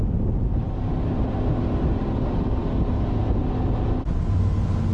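Twin new Yamaha 425 hp V8 outboards running steadily with the boat up on plane, mid-way through their break-in run, with wind rushing past. The sound dips and changes abruptly about four seconds in, after which a steady low engine tone is stronger.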